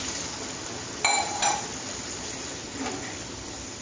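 Snake gourd curry sizzling steadily in a non-stick pan just after water is added, with two sharp ringing clinks against the pan a little after a second in, then a wooden spatula stirring the vegetables.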